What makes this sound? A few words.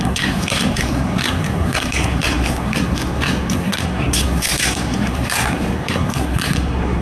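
chewing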